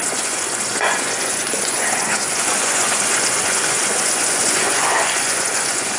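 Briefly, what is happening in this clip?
Chicken curry sizzling gently in the pan.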